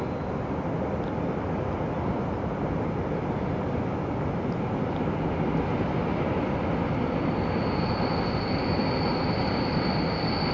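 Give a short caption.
Distant trains running through a rail yard.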